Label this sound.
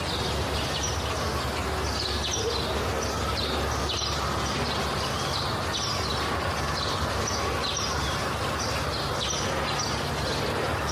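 birds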